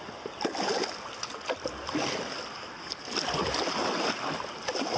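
Kayak paddle strokes in river water: repeated dips and splashes.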